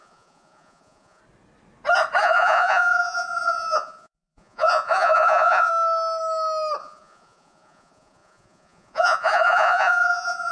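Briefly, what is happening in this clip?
Rooster crowing.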